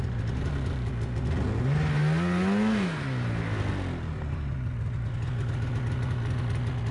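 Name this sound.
snowmobile engine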